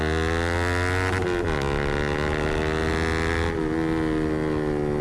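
Yamaha MT-15's single-cylinder engine through an aftermarket Akrapovic full-system exhaust, loud, heard from the rider's seat while riding. The note climbs under throttle, dips once about one and a half seconds in at a gear change, climbs again, and turns smoother two-thirds of the way through.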